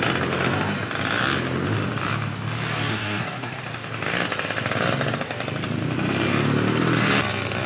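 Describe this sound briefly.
Yamaha PW50 youth dirt bike's small two-stroke engine running, its note rising and falling as the rider works the throttle.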